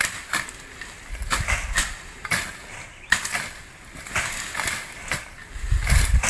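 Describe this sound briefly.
Brush being cut by hand.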